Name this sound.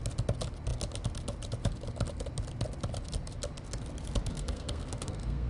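typing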